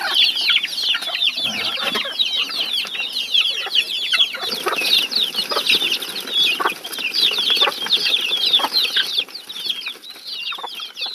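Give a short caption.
A large crowd of chicks peeping all at once: a dense, unbroken chorus of short, high cheeps.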